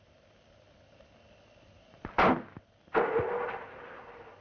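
A car door slams shut about two and a half seconds in, then the car's engine starts and runs loudly.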